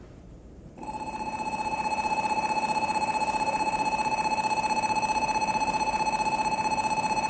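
Station platform warning alarm for an approaching Shinkansen train: a loud, high ringing tone with a rapid, even flutter starts suddenly about half a second in and holds steady, over a faint hiss of rain.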